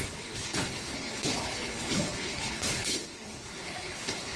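Boxing gloves striking focus mitts: a run of sharp smacks, about six punches in the first three seconds, the last two in quick succession, then they stop.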